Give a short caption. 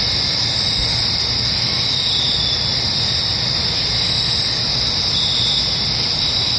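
Night-time chorus of crickets and other insects.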